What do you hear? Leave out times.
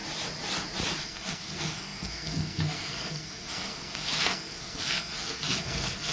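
Paint sponge rubbed over the painted wooden top of a nightstand in repeated short strokes, working the leftover gold paint into the white base coat for an antiqued finish, with a couple of light knocks.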